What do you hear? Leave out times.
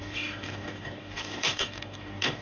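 Scattered plastic clicks and clacks as an Amiga 500 Plus motherboard is worked free of its plastic bottom case.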